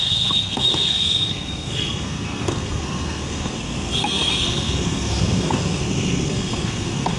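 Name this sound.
tennis racket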